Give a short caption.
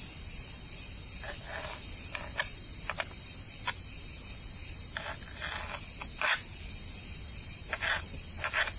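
A knife chopping tomato on a wooden cutting board: irregular taps of the blade on the board, a few of them sharper. Crickets chirp steadily behind it.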